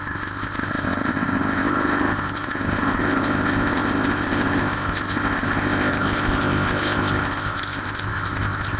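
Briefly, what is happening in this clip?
Motorcycle engine heard from on the bike while riding, under a steady rush of road and wind noise.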